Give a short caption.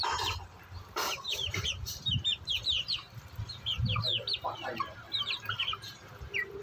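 Young chickens peeping, with many short, high, falling chirps overlapping as they peck at rice.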